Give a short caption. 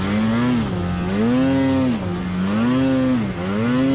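Snowmobile engine pulling through deep powder.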